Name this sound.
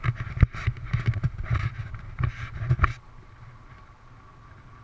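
camera mount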